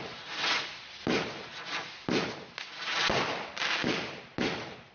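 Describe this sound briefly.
Brightstar 'Wrath of the Gods' single-ignition firework cake firing shot after shot, each sharp bang trailing off in a short fading tail.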